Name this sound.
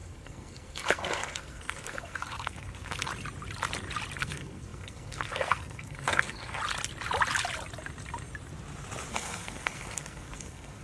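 water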